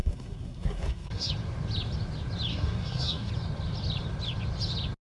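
Two sharp clicks of a cigarette lighter being struck, then a bird singing a repeated run of short, falling chirps, about two a second, over a low steady outdoor rumble. The sound cuts off abruptly near the end.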